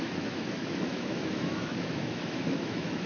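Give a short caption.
Steady wind noise buffeting the camera microphone.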